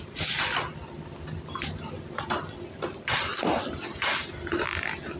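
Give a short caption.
People chewing chocolate with their mouths closed: faint, scattered chewing and mouth sounds with short pauses between them.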